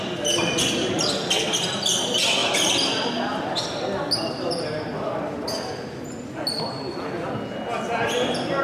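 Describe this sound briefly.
A basketball bouncing on a hardwood gym floor amid players' voices and shouts that echo around a large gym.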